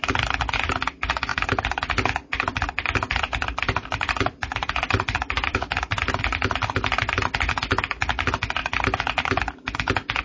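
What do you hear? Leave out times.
Typing on an Ikki68 Aurora mechanical keyboard with Coffee Chip Ice Cream switches. It begins with a few scattered key presses.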